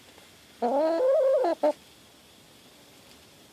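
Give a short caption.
Hen calling.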